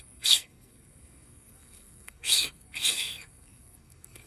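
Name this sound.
person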